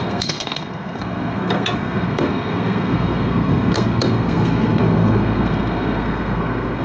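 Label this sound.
ratchet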